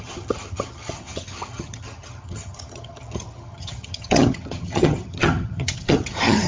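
Footsteps and knocks from a handheld phone being carried while walking: scattered light clicks, then a run of heavier thumps from about four seconds in.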